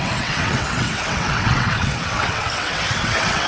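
Four-wheel-drive RC buggies racing on a dirt track: a steady, even wash of distant motor whine and track noise with a low rumble underneath.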